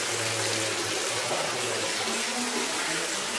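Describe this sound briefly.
Water pouring steadily from a spout into a shallow stone basin, a continuous splashing rush.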